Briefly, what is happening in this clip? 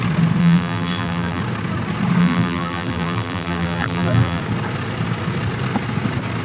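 Steady low background rumble that swells now and then, with a few light clicks and taps from handling the iron.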